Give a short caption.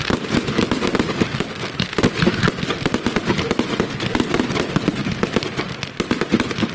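Fireworks barrage.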